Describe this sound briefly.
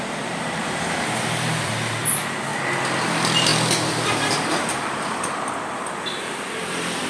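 A power tool working metal runs steadily with a high whine over a dense hiss.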